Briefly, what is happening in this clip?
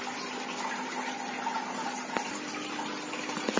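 Steady hiss in the background, with a few handling clicks and knocks from a circular saw's plastic and metal housing being turned over by hand.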